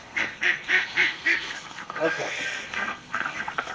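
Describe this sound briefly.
Domestic ducks quacking.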